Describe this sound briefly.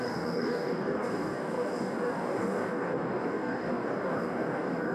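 A passenger train running, heard from inside the carriage: a steady rumble with high, thin wheel squeals coming and going.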